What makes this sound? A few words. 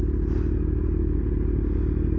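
motorcycle engine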